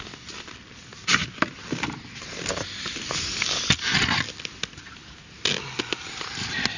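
Handling noise: a camera's microphone rubbed and bumped against a padded winter jacket as it is moved and set down, a crackly rustling with several sharp knocks.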